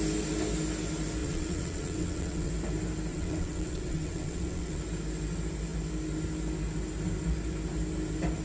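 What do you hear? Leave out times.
Wood-Mizer LT70 sawmill's engine running steadily.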